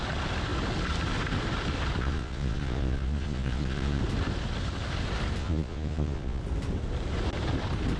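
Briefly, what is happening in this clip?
Wind buffeting the microphone: a steady low rumble, with louder hissing gusts swelling and fading several times.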